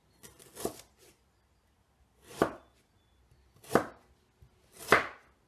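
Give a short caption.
Kitchen knife chopping a carrot on a wooden cutting board.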